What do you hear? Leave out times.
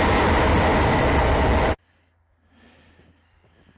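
Snowmobile engine running under way.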